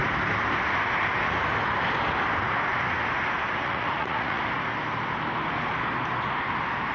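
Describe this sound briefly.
Road traffic on a busy city street: cars passing, a steady rush of tyres and engines.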